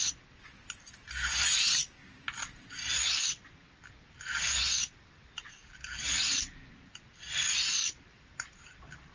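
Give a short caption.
A carving knife's steel blade is drawn across the wet 1000-grit side of a soaked combination whetstone.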